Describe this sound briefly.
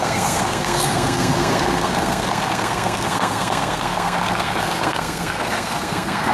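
A 2002 Chevrolet Silverado 1500's 4.8-litre V8 running, a steady low hum under a broad rushing noise.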